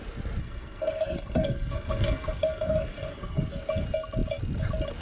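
Mountain bike riding over a rough mountain trail: rumble and knocks from the tyres and wind on the microphone. From about a second in, a steady mid-pitched tone pulses on and off several times a second.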